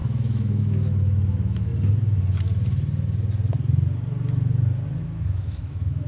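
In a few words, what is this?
rumble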